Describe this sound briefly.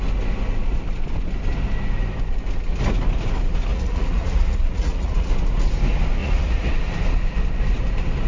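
Mitsubishi Fuso Fighter dump truck's diesel engine running steadily as the truck drives at road speed, heard from inside the cab with road noise.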